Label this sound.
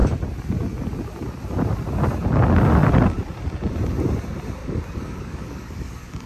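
car wind noise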